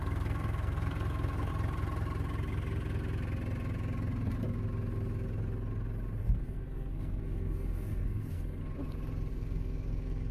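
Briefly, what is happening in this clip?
A 1994 JCB 3CX backhoe loader's four-cylinder diesel engine idling steadily while still cold, shortly after a cold start in about −13 °C frost.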